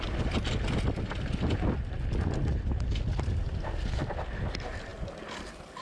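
Wind buffeting the camera microphone over the rattles and knocks of a mountain bike running down a dry dirt trail, dying down near the end.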